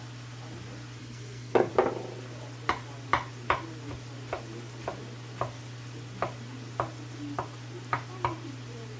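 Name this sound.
utensil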